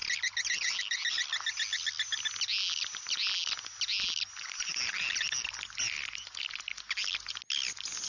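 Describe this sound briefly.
Swiftlet lure call: dense, high-pitched twittering and chirping of edible-nest swiftlets.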